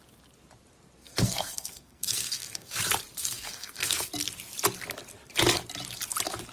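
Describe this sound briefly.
Hands squeezing, pressing and poking thick slime.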